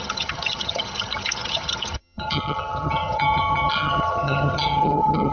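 A small garden fountain trickling and splashing into its stone basin. After a brief cut about two seconds in, a set of long tubular wind chimes rings, its notes struck one after another and hanging on over each other.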